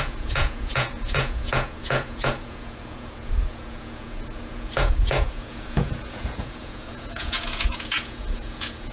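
A small hammer tapping tacks into a wooden hiking stick: a run of seven sharp taps at about two and a half a second, two more taps a couple of seconds later, then a few lighter taps near the end.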